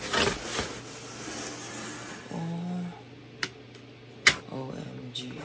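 A large corrugated cardboard shipping box being handled and tipped open, with its flaps rustling and scraping and a few sharp taps and knocks on the cardboard. A short hummed voice sound comes about halfway through.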